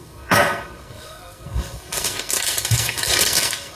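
A stainless-steel canister clanks sharply once as it is set down on a stone countertop, about half a second in. From about two seconds on, a packet crinkles and rustles as it is handled and opened.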